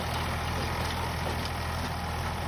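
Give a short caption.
Eicher 548 tractor's diesel engine running steadily under load while its rotavator churns through the soil.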